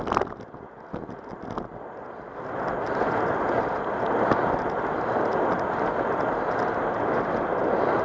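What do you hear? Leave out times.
Bicycle ride on cracked asphalt heard from a bike-mounted camera: a steady rush of wind on the microphone and tyre noise, with scattered sharp clicks and knocks from the bike. It eases off briefly a few times.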